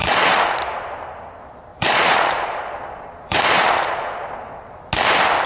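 Four shots from a North American Arms Mini Revolver in .22 Long Rifle, fired single action about one and a half to two seconds apart. Each crack is followed by a long echoing tail.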